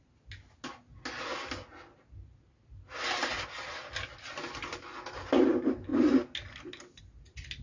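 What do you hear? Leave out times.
Hand handling noises from wiring parts on a desk: wires and a plastic push-button pilot lamp being moved about.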